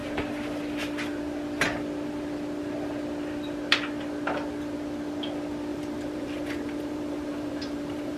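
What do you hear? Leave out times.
Metal baking pans being handled on an electric stovetop: a few sharp knocks and clicks as the pans are set down and moved.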